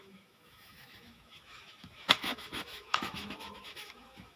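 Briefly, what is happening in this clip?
Pencil scratching faintly on sketchbook paper.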